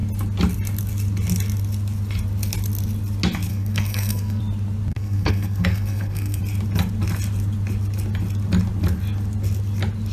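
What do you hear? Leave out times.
A cat chewing on toothbrushes standing in a glass cup, the brushes clicking and clinking irregularly against the glass, over a steady low hum.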